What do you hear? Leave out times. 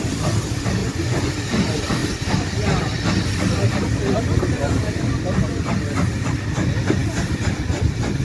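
Steam-hauled passenger train heard from an open coach window as it pulls out and rolls through a station: the steady clatter of wheels over rail joints and points.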